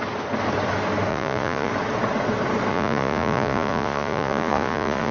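Suzuki Jimny JB64 driving along a dirt-and-gravel track: its 660 cc three-cylinder turbo engine runs steadily under the tyres' rolling noise.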